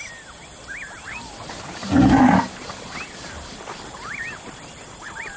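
A jaguar growls once, a short low sound of about half a second a little over one and a half seconds in, over a background of many short, repeated rising-and-falling chirping calls.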